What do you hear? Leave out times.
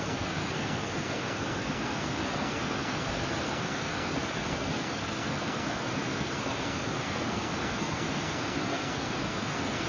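Waterfall and rapids rushing with a steady, even roar.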